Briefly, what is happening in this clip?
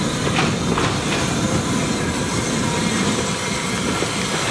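1945 Franco-Belge 040 narrow-gauge steam tank locomotive running past at close range.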